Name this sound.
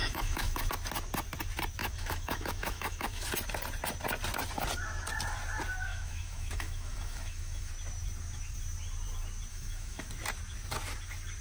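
rooster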